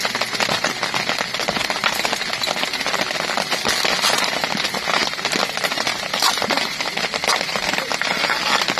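Rain falling, with many irregular drops tapping sharply on a surface over a steady patter.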